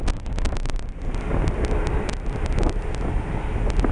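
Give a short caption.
Strong wind buffeting the camera microphone: a loud, steady rumble broken by frequent sharp pops from the gusts.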